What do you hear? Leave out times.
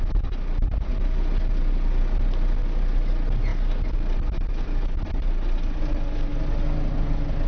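Tractor's diesel engine running steadily as it drives along a rough, muddy forest track, heard from inside the cab, with a few short knocks and rattles as the cab bounces.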